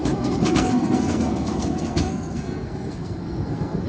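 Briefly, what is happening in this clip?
Tram running on its rails: a steady rumble with scattered clacks from the wheels and a faint wheel squeal.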